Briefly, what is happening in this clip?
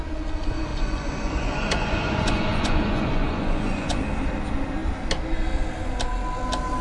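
Horror ambience: a deep rumbling drone with a low hum, broken by about a dozen sharp, irregular electrical clicks of flickering lights.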